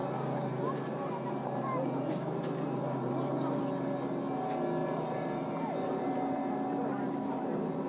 Dzerginsk, near Nikolo-Ugreshsky Monastery, St. Nicholas the Miracle-Worker day, Bellls chime